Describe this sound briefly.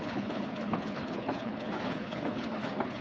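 Pakistan Railways express passenger train rolling through the station: a steady rumble with the wheels clicking over the rail joints.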